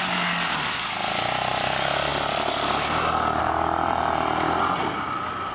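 Bashan 250cc quad's engine running as it is ridden across grass. The engine note drops about half a second in, then picks up again and holds until it eases off near the end.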